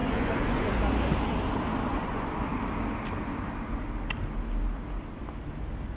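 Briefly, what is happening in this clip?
City street traffic noise: a car passing.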